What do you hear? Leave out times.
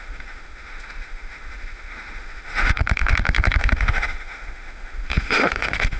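Handling noise from a GoPro HERO3 strapped to a dog's head: steady rubbing hiss from the head-strap mount.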